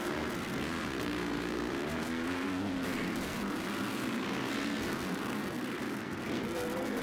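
Motocross dirt bike engines revving up and down as the bikes race past one after another, the engine pitch rising and falling.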